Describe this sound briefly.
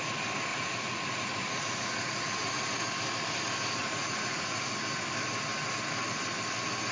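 1994 Chevy S10's 4.3-litre V6 idling steadily.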